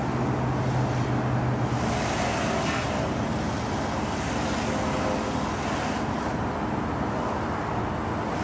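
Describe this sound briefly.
Pressure washer running steadily while its wand sprays water down into a kitchen exhaust duct: a loud, continuous hiss of spray over a low motor hum.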